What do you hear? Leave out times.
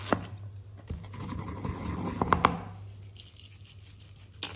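Kitchen preparation sounds.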